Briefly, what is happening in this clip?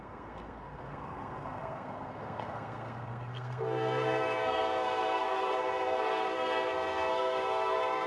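Diesel locomotive approaching, growing louder.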